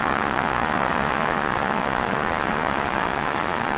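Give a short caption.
Aircraft engine noise at the runway.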